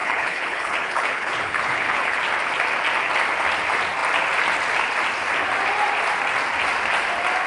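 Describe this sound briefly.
Audience applauding steadily.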